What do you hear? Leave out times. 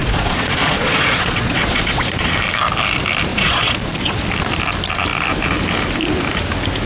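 Hands working through a shallow muddy puddle, with small wet splashes and a few sharp clicks as snails are picked up and dropped into a plastic bucket.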